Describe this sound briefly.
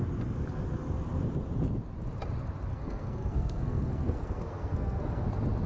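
City road traffic noise.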